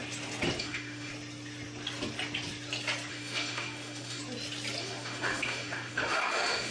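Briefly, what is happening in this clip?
Glass jars, a glass measuring cup and utensils clinking and knocking on a kitchen counter in scattered single strikes, over a steady low hum.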